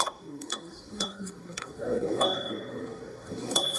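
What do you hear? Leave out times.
Ratchet wrench clicking in irregular spurts, with light metal clinks of tools, while loosening the water pump bolts on a Toyota 2.4L engine.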